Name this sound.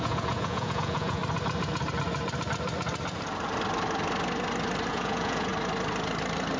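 tractor engine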